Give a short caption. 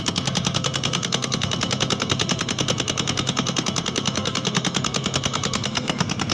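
Hydraulic rock breaker on a Tata Hitachi Shinrai excavator hammering its chisel into the trench floor in a fast, even stream of blows.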